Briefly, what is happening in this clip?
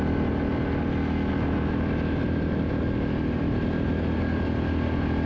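ATV engine running as the quad rides along a dirt trail.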